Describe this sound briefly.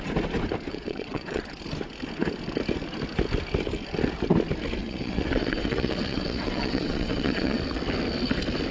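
Mountain bike rolling down a dirt forest singletrack: steady noise of the tyres on the trail and the bike rattling, with small knocks over roots and rocks.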